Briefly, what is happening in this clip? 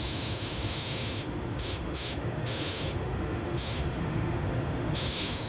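Compressed-air paint spray gun spraying clearcoat: a loud, steady hiss of air and atomised lacquer that starts abruptly.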